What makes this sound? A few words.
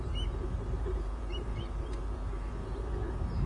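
osprey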